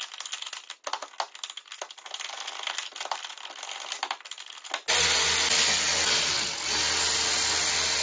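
Tools clicking and clattering as they are handled for about five seconds, then a cordless power drill/driver runs steadily for about three and a half seconds, dips briefly midway, and winds down.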